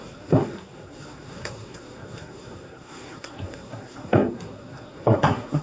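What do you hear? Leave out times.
Wooden rolling pin working yeast dough on a table, with a handful of sharp wooden knocks at irregular intervals as the pin strikes the tabletop.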